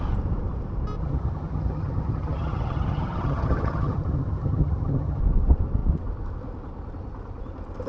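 Road traffic noise with a low wind rumble on the microphone, easing a little near the end.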